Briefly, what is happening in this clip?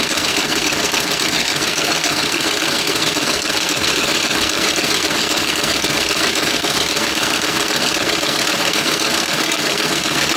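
Shoe-repair stitching machine sewing the sole of a shoe in a fast, steady, even rhythm.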